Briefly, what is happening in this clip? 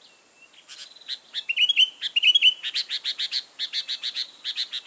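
Sooty-headed bulbuls calling.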